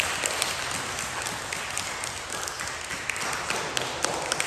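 Scattered hand clapping from a small audience, a steady patter of irregular claps as a belt is presented.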